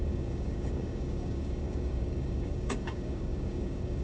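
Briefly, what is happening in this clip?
Metal lathe at rest with a low hum and a few sharp clicks.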